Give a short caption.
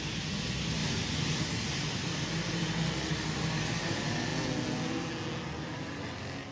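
Several motorcycle engines running and revving together on a scramble track.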